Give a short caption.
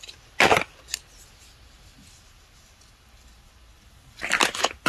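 Hands rummaging in a canvas zippered cosmetic bag and handling small cardboard sample boxes and a glass dropper vial: several short bursts of rustling.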